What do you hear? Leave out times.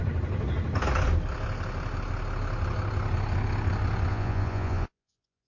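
International 4300 truck engine running steadily.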